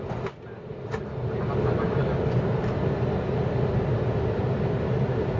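Steady cockpit noise of an Airbus A320 on final approach: airflow and engine noise with a hum in the middle range. A few brief clicks and a short dip in level come in the first second or so.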